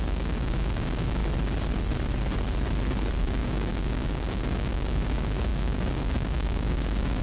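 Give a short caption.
Steady low rumble of an airliner's jet engines and airflow in flight, heard inside the passenger cabin, even throughout with no change.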